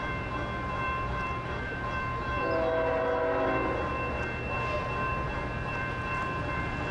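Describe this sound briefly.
Grade-crossing warning bell ringing steadily over the rumble of an approaching diesel freight train.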